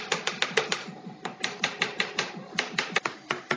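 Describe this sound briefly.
Wooden mallet tapping rapidly on a joint between curved pine segments, driving them together.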